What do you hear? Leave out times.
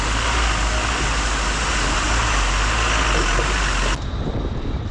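Road and wind noise from riding in the open cargo bed of a moving truck: a dense rushing noise over a heavy low rumble of engine and tyres.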